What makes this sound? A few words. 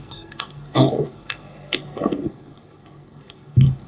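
hand mixer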